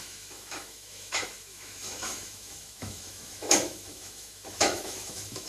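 Plastic detergent dispenser drawer of a washing machine being slid and handled: a handful of separate light knocks and clicks spread over a few seconds.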